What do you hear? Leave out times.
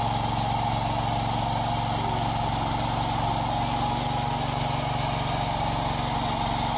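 A 7 hp power tiller's small engine running steadily at an even speed, with no change in revs.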